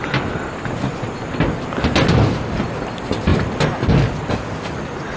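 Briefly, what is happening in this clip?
Footsteps and knocks on the plank deck of a cable suspension footbridge as it is walked across: irregular knocks and rattles.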